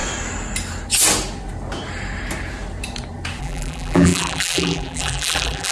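Aerosol carburetor cleaner sprayed in short hissing bursts onto a snowmobile carburetor: one burst about a second in, then several quick bursts close together near the end.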